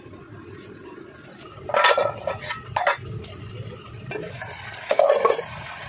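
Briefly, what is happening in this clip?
A metal spatula clinks and scrapes against a steel kadai as chicken curry is stirred.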